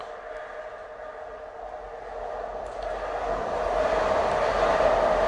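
A steady mechanical drone with a low rumble and a held humming tone, growing louder from about one and a half seconds in.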